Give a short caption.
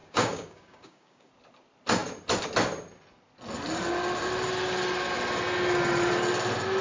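A few sharp knocks and clicks at a Defiant deadbolt.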